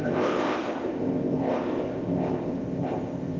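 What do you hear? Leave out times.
A stunt motorcycle's engine revving and running as the rider holds stoppies, balanced on the front wheel under hard braking, in a large exhibition hall.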